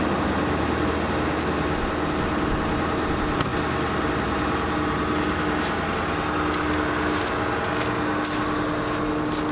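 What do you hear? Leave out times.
Ford 6.4L Power Stroke V8 diesel in a bucket truck running at idle.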